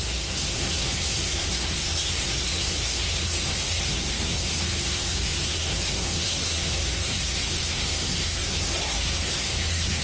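Mazak VARIAXIS i-700 5-axis vertical machining center running, heard from inside its enclosure: a steady hiss with a low hum beneath it.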